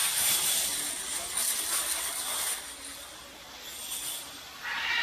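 Hanging chain curtain rattling and clinking as people push through it, with a brief louder burst of rattling near the end.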